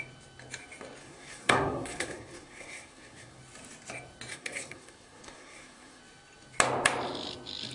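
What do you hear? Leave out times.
Clicks, knocks and rattles of a jammed red mushroom emergency stop button being twisted and pulled by hand in its metal housing, over a steady low hum.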